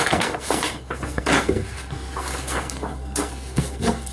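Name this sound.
cardboard box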